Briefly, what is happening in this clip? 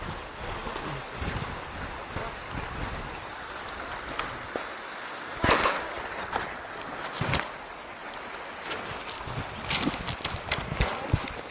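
Steady rushing noise of a river flowing over stones, mixed with wind buffeting the phone's microphone.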